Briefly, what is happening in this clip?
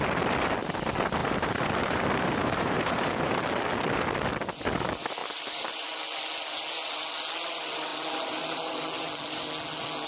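DJI Inspire 2 quadcopter's propellers and motors whining steadily in flight.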